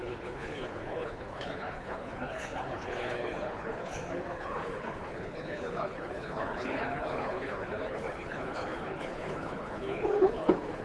Aeropuerto de Valencia (VLC), Manises, Valencia, Valencia, España - Enrique Salom Aeropuerto Manises - Llegadas.
Airport Bar. Roland R-26
Manises, Valencia, Spain, 10 April 2015